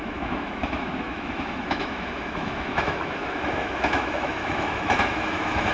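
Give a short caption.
A single-car KTR700-series diesel railcar approaching.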